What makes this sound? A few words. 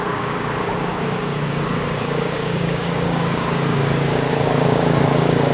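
vehicle engine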